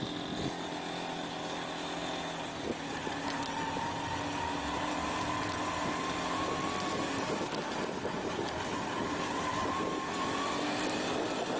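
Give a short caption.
Motorcycle engine running as the bike rides along a sandy track.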